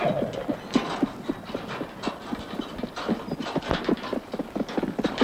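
A horse's hooves striking the ground in a quick, uneven run of clip-clopping steps as it walks briskly.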